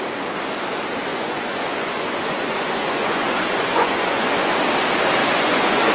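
River in flood, swollen by heavy rain, rushing through rapids: a steady churning rush of water that slowly grows louder.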